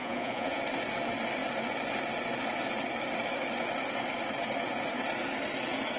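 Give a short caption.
An engine running steadily at a constant speed.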